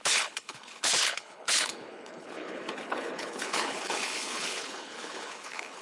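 Three shotgun shots fired in quick succession at a flying bird: the first just after the start, the second under a second later, the third about half a second after that.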